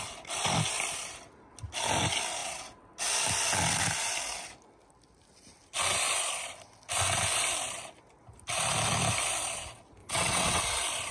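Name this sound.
chainsaw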